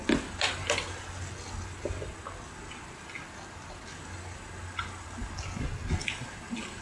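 Three sharp crackles in the first second as a burrito's wrapper is pulled off and flung away, then soft chewing with small wet mouth clicks as the burrito is eaten.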